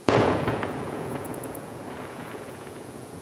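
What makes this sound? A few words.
fireworks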